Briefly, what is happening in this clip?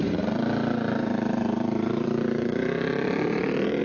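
Tuned Kawasaki Ninja ZX-4RR's small inline-four engine under way, pitch climbing in long rising sweeps as it revs out and dropping back again and again as it shifts and rolls off the throttle. The engine note stays loud throughout.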